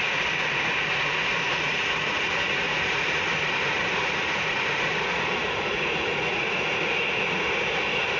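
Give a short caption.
Airliner jet engines running, a steady rushing noise with a high whine.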